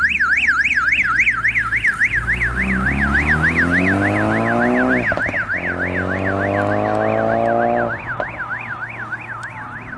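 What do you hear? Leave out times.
Abarth 500 rally car accelerating away hard, its engine pitch stepping up through gear changes.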